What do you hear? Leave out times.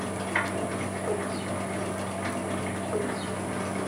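Metal shaper starting up.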